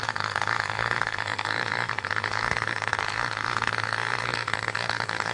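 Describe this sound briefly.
1948 ED Mk II Competition 2 cc model diesel engine running steadily on a test stand, spinning its propeller with a high buzz.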